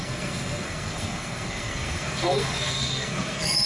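A steady low hum, with a brief voice about two and a half seconds in and a faint high thin tone near the end.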